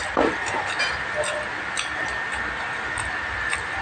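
A heavy glass mug of iced drink set down on a wooden board, one sharp knock about half a second in. After it, a few faint clicks from the mouth while chewing.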